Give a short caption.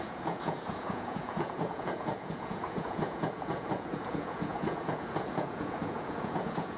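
Southeastern Class 465 Networker electric multiple unit running past, its wheels clattering over rail joints and points in a quick series of clicks.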